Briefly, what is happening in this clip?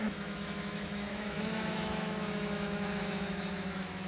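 Electric motors and propellers of a quadplane VTOL model aircraft hovering in drone mode: a loud, steady buzz made of several tones that wobble in pitch as the motors change speed to hold it level.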